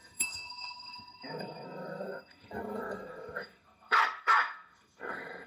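Eight-week-old West Highland White Terrier puppy growling in two long growls, then giving two loud, sharp high barks and another short bark; a desk bell dings once about half a second in as he paws at it, its ring fading over the next few seconds.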